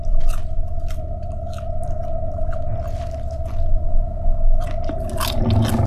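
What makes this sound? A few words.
chewing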